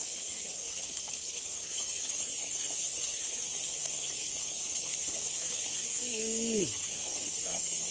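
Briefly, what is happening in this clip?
Steady trickle of water flowing through a small, weedy ditch.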